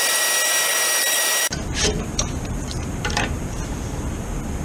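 Bandsaw blade cutting mirror plexiglass letters, a steady hiss with a high whine that cuts off abruptly under two seconds in. After that comes a lower steady rumble with a few sharp plastic clicks as the cut letters are handled on the saw table.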